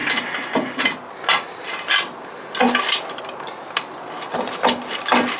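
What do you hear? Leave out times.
Irregular metal knocks and clicks from a steel axle stand being set in place under the car.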